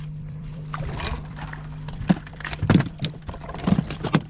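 Water slapping and knocking against a fiberglass boat hull in a run of uneven thumps and splashes, over a steady low hum.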